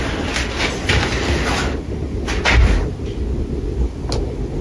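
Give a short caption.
Footsteps and handling knocks around an old machine: scattered light clicks and taps.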